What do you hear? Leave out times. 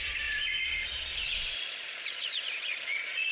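Birds chirping and singing in many short, quick calls.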